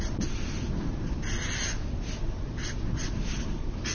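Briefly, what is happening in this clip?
Sharpie permanent marker's felt tip drawing on paper.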